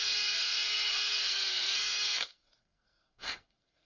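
Cordless drill running at a steady speed with its bit in the threaded throttle cable inlet of a carburetor body, drilling the threads out; the motor stops abruptly about two and a half seconds in. A short click follows about a second later.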